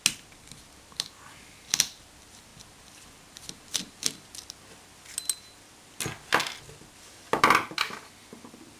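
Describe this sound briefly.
Small metal clicks, taps and knocks from a hex key and parts being worked on a Hi-Capa 3.8 airsoft pistol and set against a wooden table, at irregular intervals.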